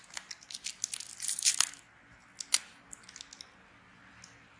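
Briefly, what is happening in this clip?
Handling noise from the acne extraction work.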